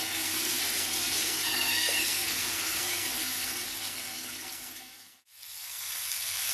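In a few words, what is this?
running water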